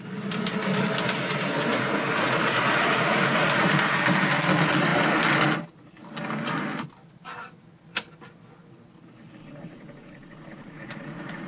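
Mantua 2-6-0 Mogul model steam locomotive running along the track, its small motor and gears buzzing with clicks from the wheels, stopping abruptly about five and a half seconds in. A brief further run follows, then a single sharp click.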